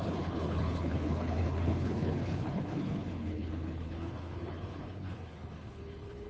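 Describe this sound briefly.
Scania fire truck's diesel engine pulling out and accelerating away.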